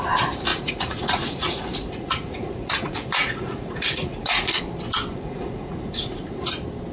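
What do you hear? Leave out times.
Kitchen scissors snipping through the shells of cooked king crab legs.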